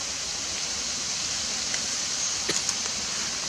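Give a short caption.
Steady outdoor background hiss, even and unbroken.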